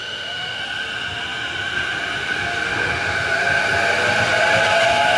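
JR East E233-2000 series electric commuter train pulling away, its inverter-driven traction motors whining in rising pitch. The train's sound grows steadily louder.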